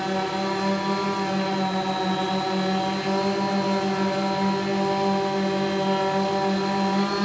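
VulcanUAV Black Widow X8 coaxial octocopter hovering on eight 400 kV brushless motors spinning 15-inch carbon-fibre propellers, a steady droning buzz whose pitch wavers slightly as the flight controller adjusts motor speeds. It is carrying a 5 lb payload.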